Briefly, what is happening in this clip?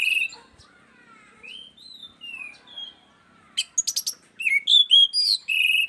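A caged punglor (orange-headed thrush) singing in full voice.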